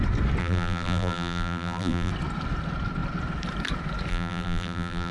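Wind and water lapping around a small aluminium boat drifting at sea, a low steady rumble. A faint steady high whine runs through it, with a single sharp click about four seconds in.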